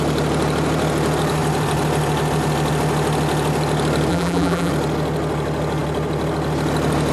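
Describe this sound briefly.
1946 Oliver 70 row-crop tractor's six-cylinder engine running steadily as it drives along, heard close to its upright exhaust stack.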